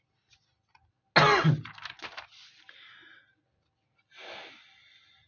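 A person clearing the throat with a sharp cough about a second in, with quieter paper rustling as a book page is turned.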